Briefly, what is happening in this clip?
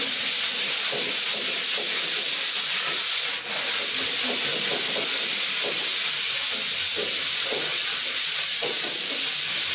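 220-grit sandpaper rubbed by hand over the wood board's dried water-based polycrylic finish, a steady scratchy hiss of quick strokes. It is knocking the raised grain and burrs off the finish to leave the surface smooth.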